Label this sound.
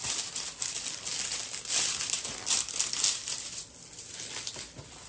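plastic packaging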